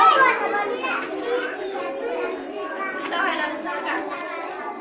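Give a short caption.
Many young children talking and calling out over one another, a continuous babble of kids' voices with no single speaker standing out.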